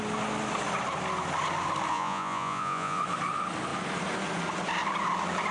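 Several mini stock speedway cars' engines running hard as they race around a dirt oval, their engine notes rising and falling as they pass through the bend.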